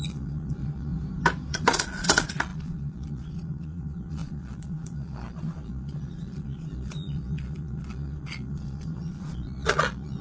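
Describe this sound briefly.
Scattered sharp clicks and taps of farrier's tools working a Shire horse's hoof over a steady low hum.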